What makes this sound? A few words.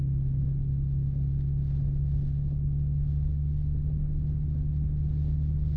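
car engine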